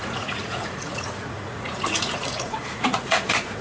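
Water poured from a plastic bottle into a steel pot of mashed red lentils, splashing and trickling into the thick dal. A few sharp knocks come about three seconds in.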